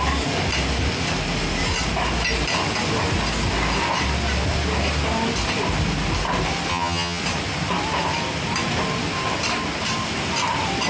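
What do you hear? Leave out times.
Okonomiyaki sizzling on a steel teppan griddle with a steady hiss, broken by irregular clicks and scrapes of metal spatulas against the griddle as the cakes are shaped and pressed.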